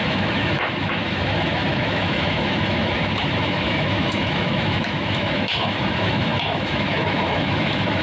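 A utensil stirring vegetables in coconut-milk broth in a pot, with irregular light knocks of the utensil against the pot, over a steady background rush.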